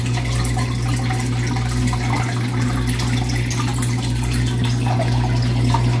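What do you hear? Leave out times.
Aquarium filter running: water trickling and splashing steadily into the tank over a low, steady hum.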